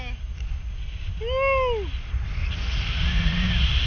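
A person's whoop: one call that rises and falls in pitch, about one and a half seconds in, just after the falling end of an earlier cry. Under it runs a steady rumble of airflow on the microphone of a paraglider in flight, and a higher wind hiss grows louder near the end.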